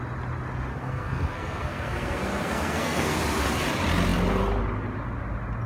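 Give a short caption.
Car engine running with tyre and road noise as the car moves off slowly.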